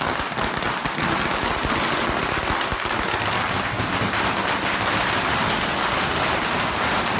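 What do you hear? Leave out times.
A string of firecrackers going off in a rapid, unbroken crackle of small bangs, loud throughout.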